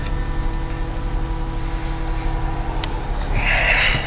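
2019 Dodge Charger GT's V6 idling steadily, heard from inside the cabin, with a brief rustle of the hand-held phone being moved about three and a half seconds in.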